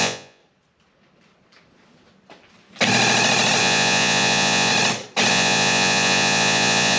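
Graco Ultimate Quickshot airless paint sprayer's pump running loudly while the gun sprays primer, switching on and off with the trigger: one run stops just after the start, then three longer passes from about three seconds in, each cut off abruptly with a short gap between.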